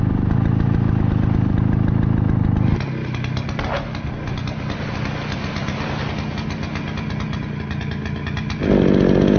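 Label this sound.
chainsaw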